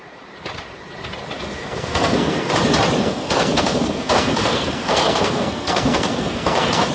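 Meitetsu 2200-series train passing through the station at speed. Its wheels clatter loudly over the rail joints in a steady run of paired clicks, growing louder about half a second in.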